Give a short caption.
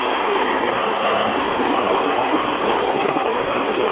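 JNR EF65 electric locomotive moving slowly under power as it hauls a rake of cars.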